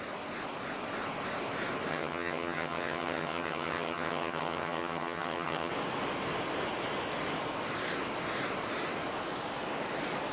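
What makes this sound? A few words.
spray bottle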